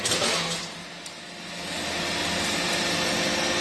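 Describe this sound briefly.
Hydraulic metal-chip briquetting press running.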